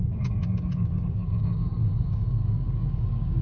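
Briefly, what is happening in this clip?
Steady low rumble of road and engine noise heard from inside a moving car's cabin, with a few faint clicks scattered through it.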